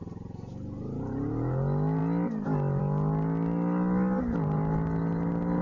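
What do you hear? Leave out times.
Kawasaki Z650 parallel-twin with an Ixil aftermarket exhaust, accelerating hard from a standstill at full throttle.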